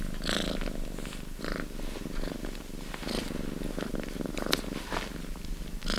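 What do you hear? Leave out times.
Domestic cat purring.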